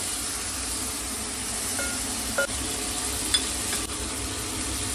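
Chopped onion, garlic and tomato with whole red chillies sizzling steadily in hot oil for a tadka, the onions browning, while a ladle stirs them, with a few light clicks of the ladle against the pot.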